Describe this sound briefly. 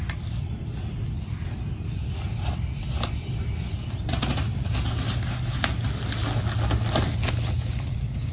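Basenji puppy digging in pine straw: irregular scratchy rustles and crackles of pine needles being pawed, in short bursts, over a steady low hum.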